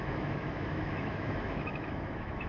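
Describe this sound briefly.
Wind on the microphone and steady road noise during the downhill ride.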